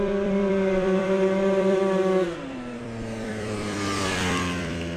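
120cc stroker two-stroke engine of a Honda Elite scooter at full throttle, a steady buzzing note that drops in pitch about halfway through as the scooter goes past. It pulls cleanly without bogging.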